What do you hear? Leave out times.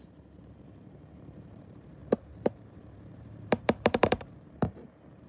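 Schallen 12-inch desk fan with worn bearings.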